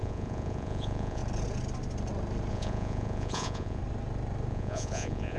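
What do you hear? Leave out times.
Charter fishing boat's engine running steadily, a low even hum, with a few short sharp clicks.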